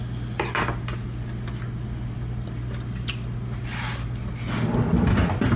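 Small handling sounds as a tomato slice is taken off a wooden cutting board to be tasted: a sharp click about half a second in, a few faint clicks, then a cluster of small noises near the end. A low steady hum runs underneath.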